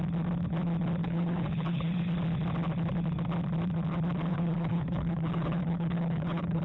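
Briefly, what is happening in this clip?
Wind buffeting the microphone of a camera on a moving bicycle, loud and rough, over a steady low hum.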